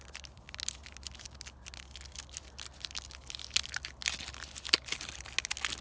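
Stiff clear plastic blister packaging crackling and crinkling as it is flexed and pulled apart by hand: a run of sharp, irregular crackles, loudest about three and a half to four and a half seconds in.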